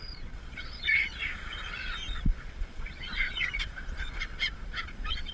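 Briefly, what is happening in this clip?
A flock of gulls calling, many short harsh cries overlapping and repeating.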